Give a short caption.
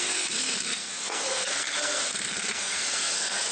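Cordless power driver whirring in short spurts, its pitch rising and falling as it spins up and slows, among clinks and knocks of hand tools and fasteners on a small motorcycle engine.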